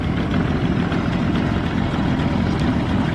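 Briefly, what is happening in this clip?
A small aluminium boat under way on a homemade electric motor driven directly off solar panels: a steady low rumble of water and wind with the motor running.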